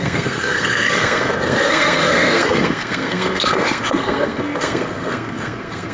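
RC monster truck's motor whining and rising in pitch as it accelerates across dirt, then a sharp knock of the truck hitting the ground about three seconds in, followed by a few smaller knocks.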